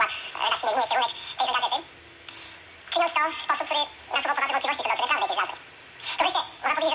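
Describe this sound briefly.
Speech: a voice talking in short phrases.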